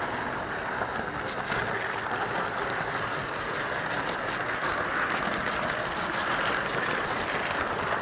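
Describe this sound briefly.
Model trains running on the layout: the steady whirr and rumble of small electric motors and metal wheels on the track, heard close up from on board, with a few sharp clicks along the way.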